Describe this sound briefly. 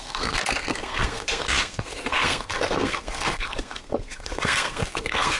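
Close-up crunchy bites and chewing of a foam ice donut, a dense irregular run of crisp crunches one after another.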